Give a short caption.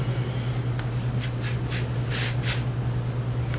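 Flat paintbrush laying water onto watercolour paper: a series of short brushing swishes in irregular bunches, over a steady low hum.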